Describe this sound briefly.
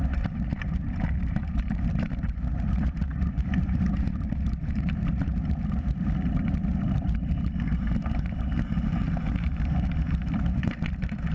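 Mountain bike riding down dirt singletrack, heard from a bike-mounted action camera: a loud, steady low rumble of wind on the microphone and tyres rolling on dirt, with scattered short knocks and rattles as the bike goes over bumps.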